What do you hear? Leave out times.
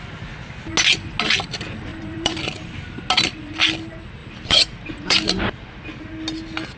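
Steel spatula and spoon scraping and knocking against a black wok and a steel plate while serving noodles.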